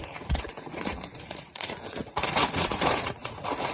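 Brown kraft-paper gift bag crinkling and rustling as a hand pulls open its flap and reaches inside, growing much louder a little past halfway.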